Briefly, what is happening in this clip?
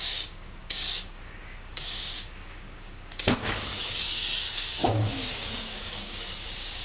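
Pulsejet being started.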